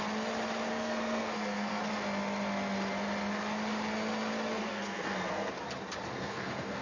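Volvo 142S rally car's four-cylinder engine heard from inside the cabin, pulling at high, steady revs over constant road and tyre noise. About five seconds in the revs drop and the sound dips briefly, then the engine picks up again.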